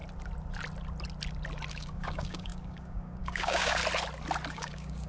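Trout thrashing in shallow water at the lake's edge: small splashes and drips, then one loud splash about three and a half seconds in.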